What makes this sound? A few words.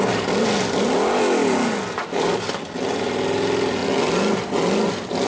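race car engine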